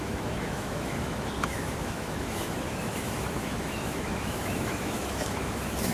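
Steady outdoor background noise with faint chirps in the latter half and a single sharp click about one and a half seconds in.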